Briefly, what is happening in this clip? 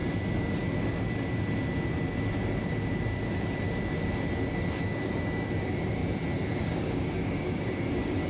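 Cabin noise of a Boeing 737-800 climbing after takeoff, heard from a seat near the front: a steady rush of air and CFM56-7B engine noise with a thin high whine.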